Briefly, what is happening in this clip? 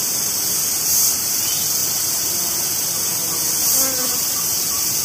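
Chorus of insects.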